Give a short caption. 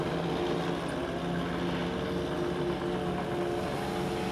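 Jet engines of an Airbus A330 airliner rolling along the runway after landing.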